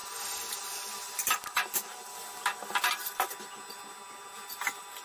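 Thin rice-flour dosa batter sizzling softly on a hot non-stick tawa as it is poured from a ladle, with a run of sharp metal clinks from the ladle against the pan about one to three seconds in, and one more clink as the steel lid goes on near the end.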